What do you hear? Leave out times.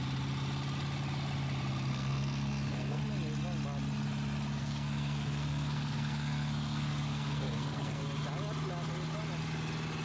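Engine of a small tracked carrier loaded with rice sacks, running as it crawls through mud.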